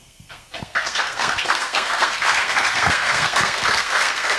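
Audience applauding: a few scattered claps, then full applause from about a second in.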